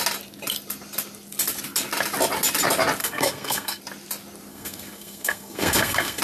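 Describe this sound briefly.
Knife and fork carving a roast goat leg in a stainless steel roasting tray: the blade slicing and scraping through the meat, with small metal clicks of cutlery against the tray.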